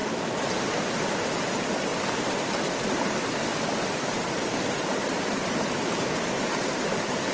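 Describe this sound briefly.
Fast mountain river in spring flow rushing over rocks and rapids, a steady, unbroken roar of white water.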